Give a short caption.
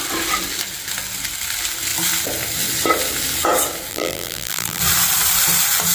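Soaked flattened rice (poha) going into a small kadhai of onion and green chilli frying in hot oil, sizzling, while a metal spatula scrapes and knocks against the pan as it is stirred.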